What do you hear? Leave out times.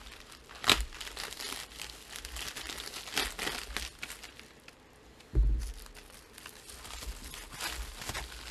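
White padded plastic mailer being handled and torn open by hand: irregular crinkling and tearing of the plastic.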